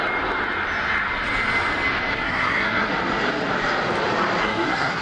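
Boeing 737-800's twin CFM56 turbofan engines at takeoff power as it climbs out overhead: loud, steady jet engine noise with a high whine that fades about two and a half seconds in.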